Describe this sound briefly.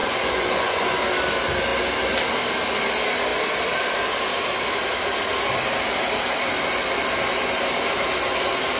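Handheld hair dryer running steadily, blow-drying wet hair: an even rush of air that holds its speed throughout.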